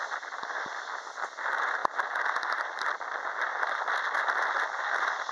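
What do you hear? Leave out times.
Jet engines of an Airbus A320-232 (IAE V2500 turbofans) running on the runway ahead of take-off.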